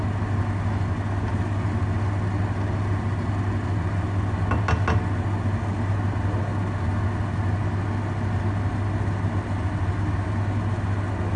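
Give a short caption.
Egg and kimchi frying in a nonstick wok on a gas burner under a steady low kitchen hum.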